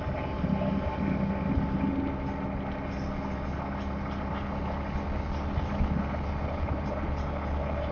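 City bus engine running steadily, with road noise, as the bus drives along its route.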